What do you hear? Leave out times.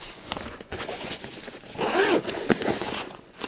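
Nylon fabric of a Millet Ubic 40 hiking backpack rustling and crinkling as hands handle it.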